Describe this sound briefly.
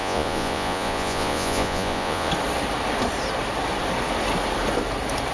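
Jeep Wrangler JK Unlimited driving along a snowy trail: a steady rumble of tyres, engine and drivetrain with a few faint knocks. By the driver's account a spider gear in its front differential is going out.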